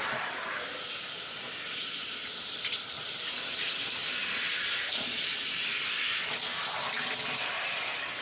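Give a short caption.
Handheld shower head spraying water in a bathtub, a steady hiss of spray that rises and falls in loudness as the stream moves over the body and the tub.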